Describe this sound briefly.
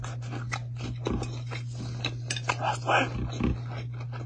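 A person chewing a crunchy fried chicken tender, with many small, irregular crunches and mouth clicks. A steady low hum runs underneath.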